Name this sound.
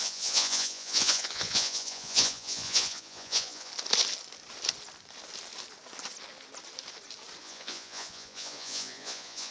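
footsteps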